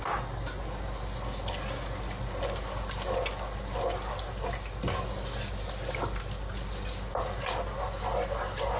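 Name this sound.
stirring soup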